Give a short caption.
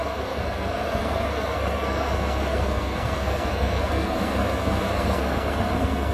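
Tracked Cat excavator's diesel engine running steadily as it digs soil and raises a full bucket: a low, even drone with no breaks.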